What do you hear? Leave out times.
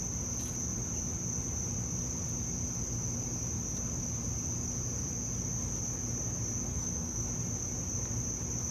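Steady, high-pitched chorus of singing insects: an even, continuous drone with a few faint clicks over it.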